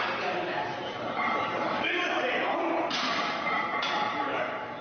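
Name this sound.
voices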